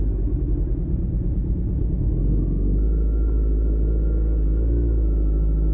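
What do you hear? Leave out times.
Kawasaki Z900 inline-four engine and exhaust rumbling at low revs as the bike rolls slowly through traffic.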